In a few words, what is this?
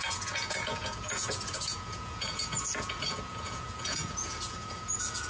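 metal parts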